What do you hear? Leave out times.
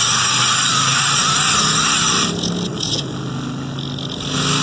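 Small electric drive motor and gears of a motorized toy Cat skid steer whirring in three runs.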